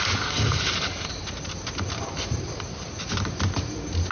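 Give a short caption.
A sheet of coloured A4 paper crackling and rustling as it is folded by hand.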